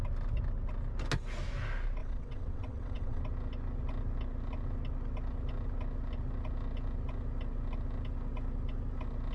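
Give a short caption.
Volvo VNL semi truck's diesel engine running as heard in the cab.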